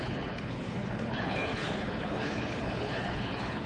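Steady low rumble and hum of supermarket background noise, such as ventilation and refrigerated cases, picked up on a handheld camera that is moving through the aisles.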